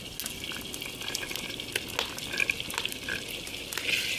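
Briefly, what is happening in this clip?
Food sizzling in a pot over a charcoal fire as a wooden spoon stirs it, with frequent sharp clicks and taps.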